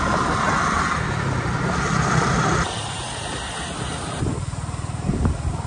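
Motorcycle engine running on the move, with wind rushing over the microphone; the sound changes abruptly about three seconds in and again a second and a half later.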